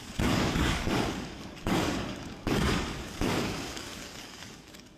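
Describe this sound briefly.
Firework explosions in quick succession.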